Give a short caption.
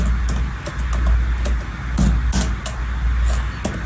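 Typing on a laptop keyboard: a quick, uneven run of soft key clicks, fairly faint.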